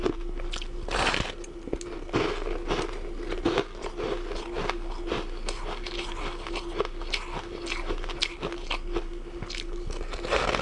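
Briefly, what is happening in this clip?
Frost-covered ice being bitten and chewed close to the microphone: continuous, dense, irregular crunching. A steady faint hum runs underneath.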